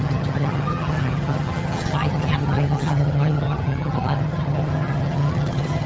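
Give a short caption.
Busy street-market ambience: a steady low engine hum with road traffic, and people talking.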